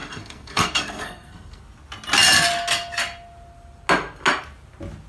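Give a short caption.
Dishes clinking and knocking as plates are handled in a kitchen cupboard.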